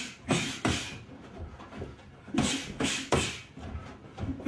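Punches from boxing gloves landing on padded gloves held up as targets: two quick flurries of three hits, and one more near the end.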